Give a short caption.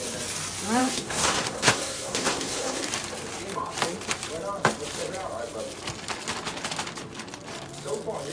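Battered chicken frying in the hot oil of a Farberware electric deep fryer: a steady crackling sizzle, with the rustle of a plastic bag as more pieces are coated.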